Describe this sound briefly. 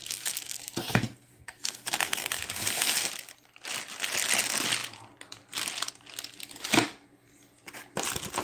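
Cardboard box being opened by hand: packing tape slit with a screwdriver and torn, cardboard flaps scraping and rustling, and plastic wrapping crinkling. The noise comes in irregular bursts with a few sharp knocks.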